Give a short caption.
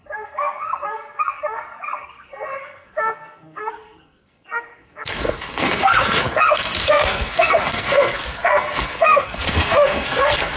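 Hunting dogs baying and yelping in rapid, repeated barks, typical of hounds giving tongue on a wild boar's trail.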